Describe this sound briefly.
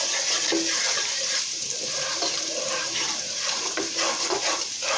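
Chopped garlic sizzling in hot olive oil while a wooden spatula stirs it. The spatula scrapes and clicks against the pan over a steady hiss.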